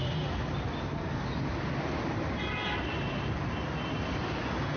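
Road traffic: a steady rumble of vehicle engines, with a vehicle horn sounding briefly about two and a half seconds in.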